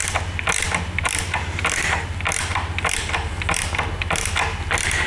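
Hand Torx screwdriver turning thread-forming screws into the tripod leg's plastic end-cap component, giving short sharp clicks about three times a second as the handle is turned and re-gripped.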